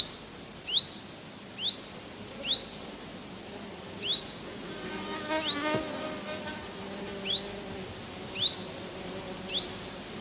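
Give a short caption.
Outdoor wildlife ambience.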